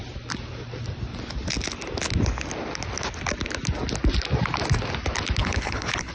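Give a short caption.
Duct tape pulled and torn off the roll, crackling and rustling right against a phone's microphone.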